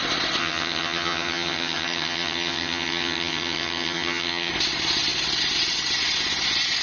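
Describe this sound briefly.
Homemade circular saw bench ripping a mahogany log lengthwise: the spinning blade cuts steadily through the wood over the running of its stationary engine.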